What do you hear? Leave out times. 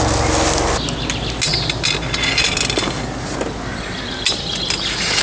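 Plastic packaging rustling.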